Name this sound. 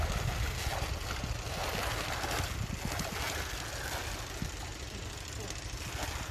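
wind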